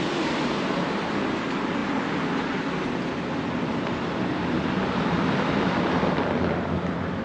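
Steady running noise of a moving vehicle heard from inside: an even rumble and rushing hiss.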